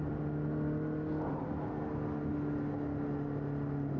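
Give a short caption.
McLaren 600LT's twin-turbo V8 running at a steady cruise, heard from inside the cabin as a steady engine drone over tyre and road noise.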